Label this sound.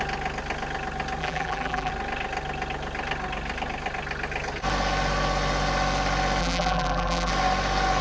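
tractor engine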